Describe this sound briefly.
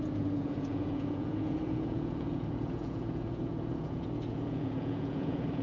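A car being driven: the engine runs steadily under road noise, its pitch wavering slightly.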